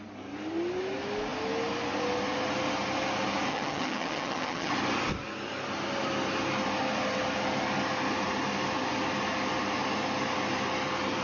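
Rowenta Silence Force canister vacuum cleaner, nozzle removed and set to its middle power setting, switching on. Its motor whine rises in pitch as it spins up over about two seconds, then it runs steadily with a rushing airflow. There is a single brief click about halfway through.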